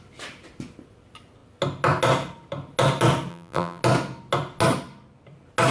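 Hammer striking a round punch to bend a lock-washer tab against a rear sprocket nut. A few light taps come first, then about one and a half seconds in about a dozen sharp, ringing metal blows in quick groups of two or three.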